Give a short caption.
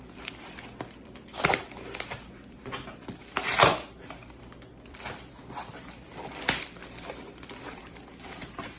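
Packaging crinkling and tearing as a parcel is opened by hand. It comes in irregular rustles and crackles.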